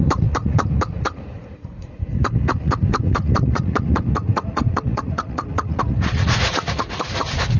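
A person calling chickens with a fast, even run of mouth clicks, about five a second, in two runs with a short pause between. Near the end this gives way to a rustling hiss of wheat grain being scattered.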